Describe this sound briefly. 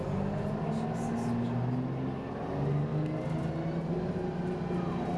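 Detroit Diesel 6V92 two-stroke V6 diesel of a 1991 Orion I bus heard from inside the passenger cabin, running with a steady drone for most of the stretch.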